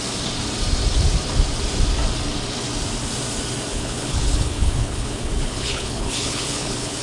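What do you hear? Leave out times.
A soy-sauce-washed steak searing in a very hot pan on a gas range: a steady hard sizzle and hiss, with flames flaring up in the pan.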